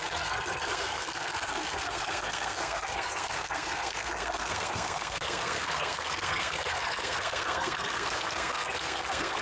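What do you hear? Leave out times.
Shallow stream flowing steadily and splashing over a small drop in the streambed.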